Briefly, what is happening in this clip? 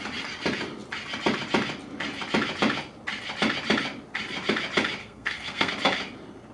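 Battery-powered Floppy Fish cat toy flopping on a hardwood floor.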